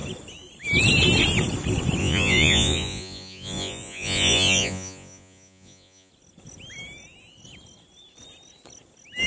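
Black-winged kite chicks begging at the nest: thin whistling calls that rise and fall, several in the first half and a quick run of short ones near the end. Bursts of rustling noise come between and under the calls in the first half.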